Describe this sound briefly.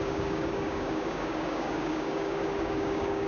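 A large ship running aground under power onto a beach: rushing water with scattered knocks and crunches from the hull.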